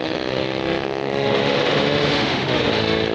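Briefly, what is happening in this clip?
Motorcycle engine heard from the rider's seat, accelerating up through the gears: its pitch climbs, drops at each shift and climbs again, several times over.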